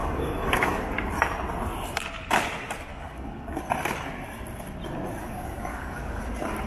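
Bicycle rolling over paving, with a steady low rumble and a few sharp knocks and rattles as it goes over bumps and joints, loudest about 2.5 s in.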